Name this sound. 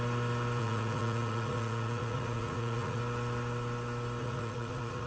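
cavitation horn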